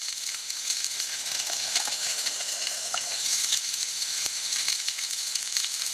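Barracuda fish rolls sizzling in cooking oil in a frying pan over medium-low heat: a steady crackling hiss, with a couple of sharp clicks.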